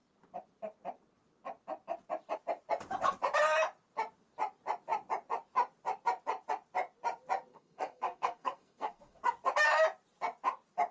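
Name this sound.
chicken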